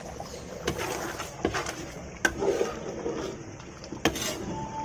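Cooking pot and stove being handled: four or so sharp knocks and clicks of metal over a steady low hiss from the steaming pot of stew.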